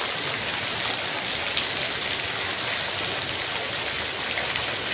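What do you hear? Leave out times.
Steady rain falling on wet gravel and into puddles, with a small stream of runoff water pouring down and splashing into a puddle.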